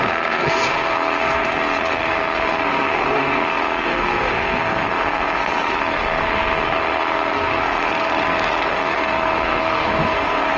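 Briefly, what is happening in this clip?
Steady mechanical hum holding several even tones.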